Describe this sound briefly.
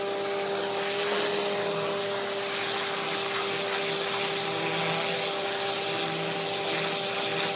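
High-pressure water jet from a pressure-washer wand blasting into a hole in broken pavement: a steady spray hiss over the constant hum of the machine driving it.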